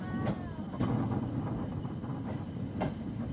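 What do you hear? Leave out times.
Narrow-gauge steam train running, heard from an open wagon behind the locomotive.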